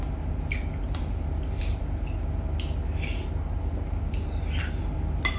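Mukbang eating sounds of meatball soup: wet chewing, with scattered clicks and clinks of chopsticks and a ceramic spoon against a stainless steel bowl, one ringing clink about five seconds in. A steady low hum runs underneath.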